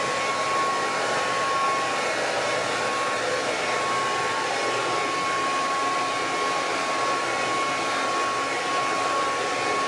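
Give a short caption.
Handheld blow dryer running steadily, a constant rush of air with a thin high whine on top.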